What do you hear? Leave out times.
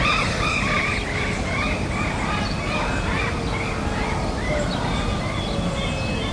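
Wild birds chirping and calling in a mixed chorus.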